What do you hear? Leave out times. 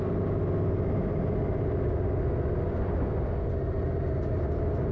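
MAN LE280B 4x4 truck's diesel engine running steadily under way, its note shifting a couple of times, with a few sharp knocks or rattles.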